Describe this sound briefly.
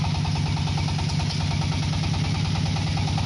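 Stationary diesel engine running steadily at constant speed, driving a clay brick extruder.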